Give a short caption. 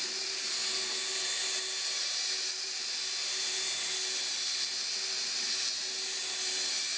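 DeWalt cordless drill spinning a drill-brush scrubber against a wet plastic tabletop: a steady motor whine with bristles scrubbing.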